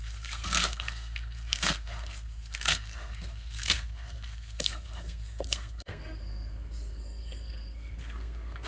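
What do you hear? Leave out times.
Chaya leaves handled by hand: irregular rustling, crunching and tearing over a steady low hum.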